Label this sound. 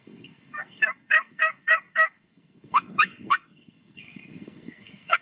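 wild turkey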